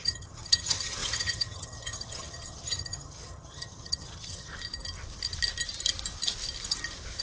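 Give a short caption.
Small metal jingling in quick, irregular clinks from a flushing dog's collar working through cover, over a steady low rumble on the microphone.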